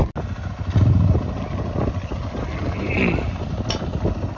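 Dirt bike engine running at idle, with a short louder burst about half a second in.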